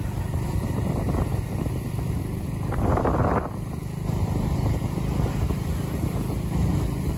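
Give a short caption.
Motorcycle ride: the bike's engine and a heavy, steady low rumble of wind and road noise, with scattered bumps and gusts.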